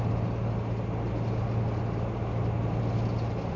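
A 2018 Coachmen Leprechaun Class C motorhome cruising on the interstate, heard from inside the cab: a steady low engine drone under a broad rush of road and wind noise.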